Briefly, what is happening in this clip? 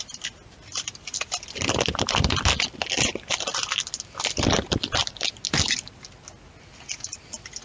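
Plastic model-kit sprues and their packaging being handled.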